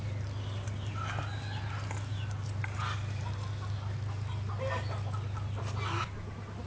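Scattered short bird calls over a steady low hum; the hum stops suddenly about six seconds in.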